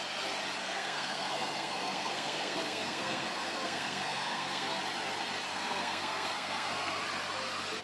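High-pressure washer running and spraying a jet of water onto an air-conditioner unit, a steady hiss over a constant motor hum. It cuts off suddenly near the end.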